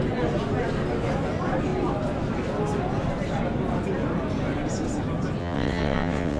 Pl. Camille Jullian ambiance, atmosphere
Captation ZOOMH6
9 August 2022, ~16:00